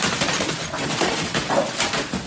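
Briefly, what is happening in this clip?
Paper crackling and ripping as two dogs snatch and tear mail coming through a door's mail slot, with a few short barks among the rustling.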